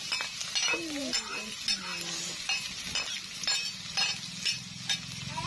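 Sliced lemongrass, shallots and chilies sizzling as they hit hot oil in a metal wok, with a metal spatula scraping and clinking against the wok about twice a second as they are stir-fried.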